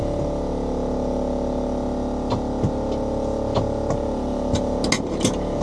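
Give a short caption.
Steady, unchanging electrical whine from a powered-up electric conversion car, heard from inside its cabin; the pitch does not rise, so the car is not gaining speed. Several short clicks and knocks from the cabin sound over it.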